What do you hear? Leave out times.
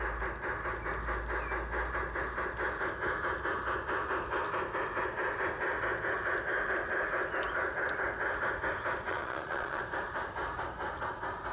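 G-scale LGB model train running past on garden-railway track.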